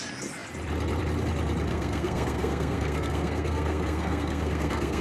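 Engine of a giant-tyred mud truck running loud and steady close by, cutting in abruptly about a second in with a deep, even low pitch. Before that, a quieter mix of vehicle noise.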